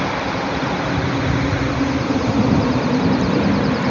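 Double-stack container freight train rolling past, a steady noise with a low hum.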